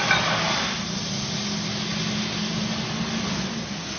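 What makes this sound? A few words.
gas torch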